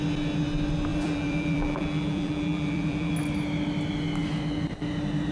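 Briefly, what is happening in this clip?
Steady hum of woodworking-shop machinery, with a few scattered clicks and knocks of wooden parts being handled.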